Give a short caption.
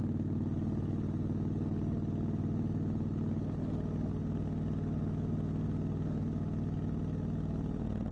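Triumph Scrambler 1200 XC's 1200 cc parallel-twin engine running loud and steady under way.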